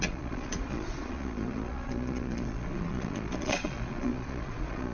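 Fast-food restaurant room noise, a steady low hubbub, with a few short, sharp clicks of cutlery on tableware. The loudest click comes a little under four seconds in.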